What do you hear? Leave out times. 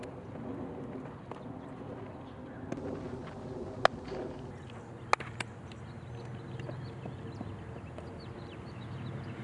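A metal baseball bat hitting pitched balls in batting practice.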